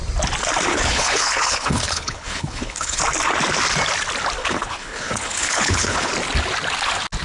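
Baitcasting reel being cranked as a hooked smallmouth bass is played to the boat, over wind buffeting the microphone; the fish splashes at the surface near the end.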